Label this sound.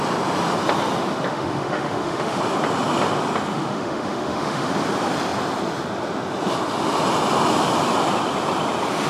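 ocean waves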